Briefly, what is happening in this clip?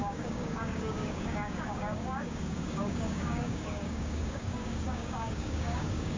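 Steady low hum inside a parked airliner's cabin, with indistinct voices of passengers filing off the plane.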